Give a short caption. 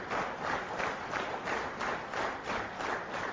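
Theatre audience applauding.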